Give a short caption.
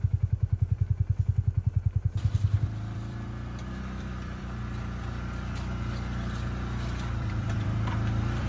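Vehicle engine idling with a rapid, even chug.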